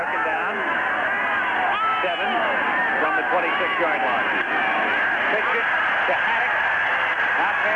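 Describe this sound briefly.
Stadium crowd noise: a dense mass of many voices shouting and cheering without a break, heard through a muffled, band-limited old TV recording.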